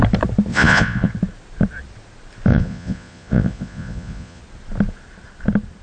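Footsteps crunching over dry dirt and brush at a walking pace, about one step every three quarters of a second, with a louder burst of rustling and scraping about a second in.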